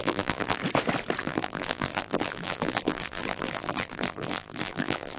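A green plastic tub of water and slime powder shaken hard by hand: a rapid, irregular run of sloshing knocks as the powder is mixed into the water to form slime. It cuts off suddenly at the end.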